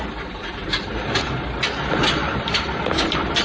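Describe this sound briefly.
Diesel garbage dump trucks running.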